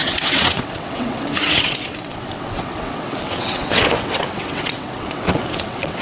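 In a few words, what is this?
paper packaging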